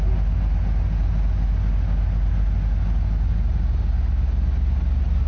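Large car ferry's engines and exhaust funnel droning: a loud, steady low hum on the open upper deck.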